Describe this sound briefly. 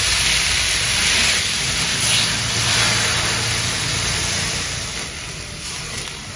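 Bitter melon, salted egg, tomato and onion sizzling in oil in an aluminium wok as they are stirred with a spatula.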